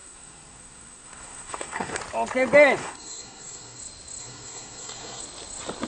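Steady, high-pitched insect chirring in the background, with a short, loud vocal exclamation about one and a half to two and a half seconds in.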